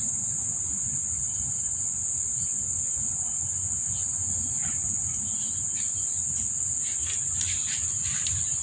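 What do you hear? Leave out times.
Steady, high-pitched drone of insects calling without a break.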